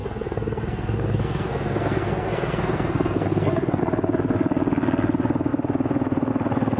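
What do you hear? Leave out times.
Sikorsky H-60 Seahawk helicopter flying past.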